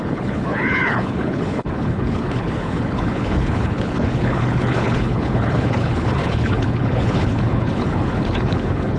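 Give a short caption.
Steady outdoor noise of river water and wind on the microphone.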